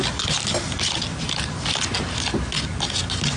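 Thin plastic water bottle crinkling and crackling in the hand with irregular small clicks as it is handled and water is poured from it into its cap.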